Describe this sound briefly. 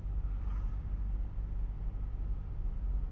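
Steady low road and engine rumble of a car driving through town traffic, heard from inside the car.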